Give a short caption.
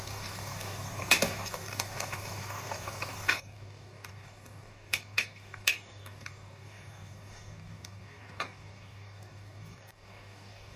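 Thick curry bubbling at a hard boil in a metal pot, with a metal ladle clicking against the pot as it is stirred, over a steady low hum.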